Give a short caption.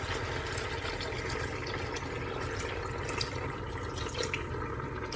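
Cold water poured steadily from a plastic jug into a steel pot, splashing onto chicken pieces and filling the pot to cover them.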